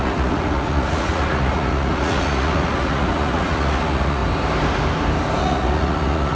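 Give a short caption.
Steady machine hum from an Amada HG1003 ATC press brake running during setup, with a few faint clicks.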